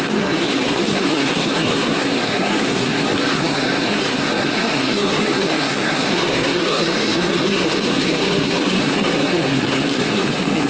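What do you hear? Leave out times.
Concrete floor grinder-polisher running, its pad head turning on a concrete slab: a steady drone with a faint high whine that comes and goes.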